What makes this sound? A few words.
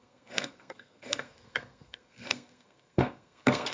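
wood lathe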